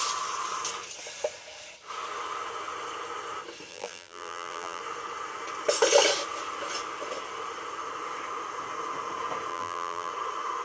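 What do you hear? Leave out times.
Steady kitchen hiss while a pancake cooks in a frying pan under a range hood; it cuts out briefly several times.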